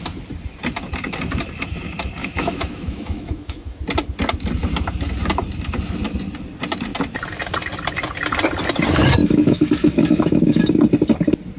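Mr. Coffee drip coffee maker brewing under full heater load: soft crackling and sputtering that swells into a louder gurgle in the last couple of seconds.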